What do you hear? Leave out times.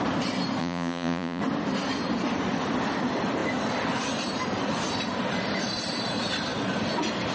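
Freight train of flatcars loaded with trash containers rolling past close by: a steady din of steel wheels on rail and rattling cars.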